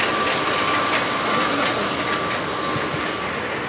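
Latex glove production line machinery running: a steady, loud industrial din with a constant whine and faint rattling ticks.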